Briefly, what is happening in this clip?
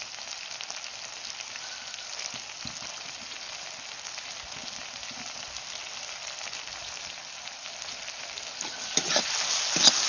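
Chopped onion and tomato sizzling in oil in a black iron kadhai, with a steel spatula scraping and knocking against the pan.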